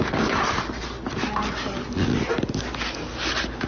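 A fat bike's rubber tyre being worked by hand against its rim, scuffing and rubbing, with one sharp knock about half a second in.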